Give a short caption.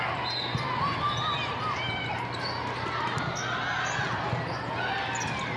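Busy volleyball hall: many overlapping voices of players and spectators. Scattered sharp thuds of volleyballs being hit and bounced come from the courts, with short high chirps from time to time.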